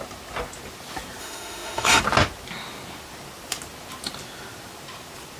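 Two sharp clicks close together about two seconds in, among a few faint taps, as paper craft pieces are peeled off and handled on a cutting mat.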